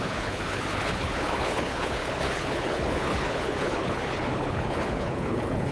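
Big fire of lighter gas and sparklers burning inside a match-built volcano: a loud, steady rushing of flame.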